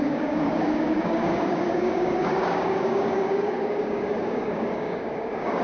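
Metro train pulling out of the station: the traction motors give a slowly rising whine over a steady rumble, with a single knock about halfway through, and the sound eases off near the end as the train leaves.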